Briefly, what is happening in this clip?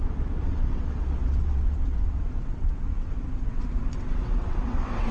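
Car engine heard from inside an open-topped, stripped-out cabin, its pitch falling slowly as the car slows, under steady wind and road noise.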